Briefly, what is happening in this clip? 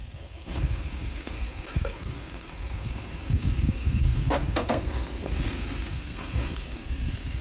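Food sizzling steadily as it fries, with several sharp clicks of a cooking utensil against the cookware.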